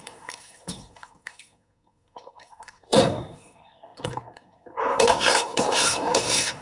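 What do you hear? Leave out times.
Metal spoon stirring in a stainless steel saucepan of pastry cream, clinking and scraping against the pot in quick runs. The stirring keeps the thickening cream from sticking and going lumpy.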